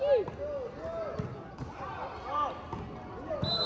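Volleyball being struck during a children's rally, a few sharp hits, with young players' voices shouting calls throughout. A brief high whistle sounds near the end.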